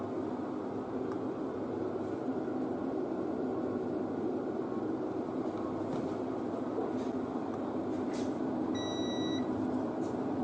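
Steady rushing hum throughout, with a multimeter in continuity (buzzer) mode beeping once, briefly, about two thirds of the way through. A few light knocks follow near the end as the circuit board is handled on the workbench.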